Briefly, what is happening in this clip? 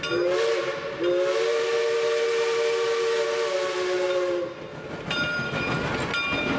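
Reading & Northern 425's Pacific steam locomotive blows its replica CNJ three-chime whistle in the grade-crossing signal: long, long, short, long, each blast sagging slightly in pitch as it starts and ends.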